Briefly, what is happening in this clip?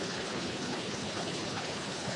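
Steady, loud whooshing hum of spinning-mill machinery, with Zinser simplex roving frames running.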